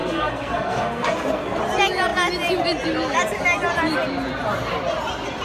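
Indistinct chatter: voices talking, none of it clear words, in a room with other people.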